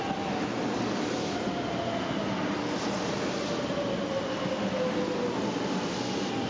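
JR West 500 series Shinkansen cars passing close by: a steady rumble of wheels and air, with a thin whine that slowly falls in pitch through the passage.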